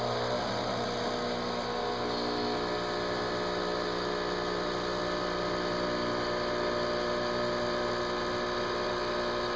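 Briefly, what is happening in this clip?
Rancilio Silvia espresso machine's vibratory pump buzzing steadily as it pulls a shot of espresso.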